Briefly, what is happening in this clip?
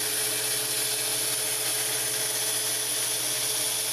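Old Jet bandsaw running steadily while resawing a wooden board along its length, the motor's steady hum under the hiss of the rusty blade cutting through the wood.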